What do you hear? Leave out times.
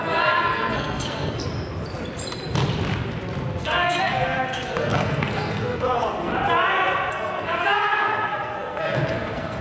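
Futsal game sounds in a sports hall with a wooden floor: voices shouting and calling out, echoing in the hall, with repeated thuds of the ball being kicked and bouncing on the floor.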